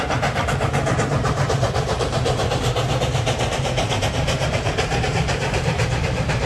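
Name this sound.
steam train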